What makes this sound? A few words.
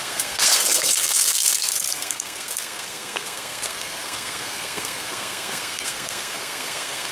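glass impact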